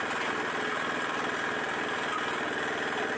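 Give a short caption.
An areca nut cracking machine driven by an 8 HP single-cylinder diesel engine, running steadily under load, with the crusher rattling as it cracks the nuts.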